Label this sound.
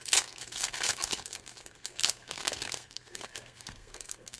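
card pack wrapper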